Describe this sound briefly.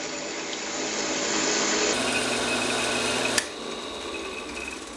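Bench drill press running steadily while a needle-file bit grinds slots through small stainless steel tubes.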